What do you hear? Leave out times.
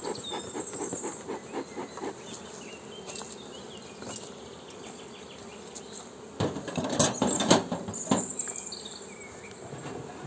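Honeybees buzzing around an open hive.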